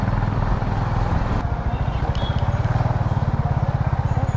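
Honda CB350RS's single-cylinder engine running steadily under way, with wind noise rushing past.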